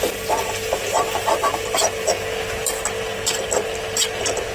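Metal spatula scraping cooked rice out of a stainless steel pan into a steel pot: a run of light, irregular clinks and taps of metal on metal over a faint steady hum.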